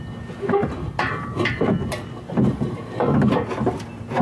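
Exhaust hanger pliers working the hanger peg of a 2012–2015 Honda Civic's loose, broken-off muffler out of its rubber isolator. The result is a string of irregular metal clicks, knocks and brief scrapes as the pliers and the muffler shift against the hanger.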